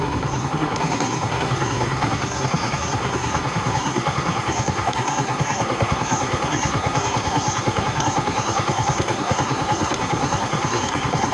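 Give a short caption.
Kawasaki Rouser/Pulsar LS135's single-cylinder four-stroke engine running steadily.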